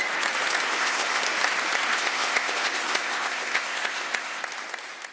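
Indoor crowd applauding: many hands clapping at once, thick and steady, fading out near the end.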